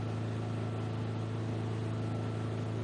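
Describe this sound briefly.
A multi-purpose chopper-shredder machine running with a steady motor hum.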